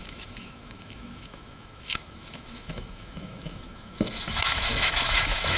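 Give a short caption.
Handling noise from a GoPro strapped to a Boston Terrier's head.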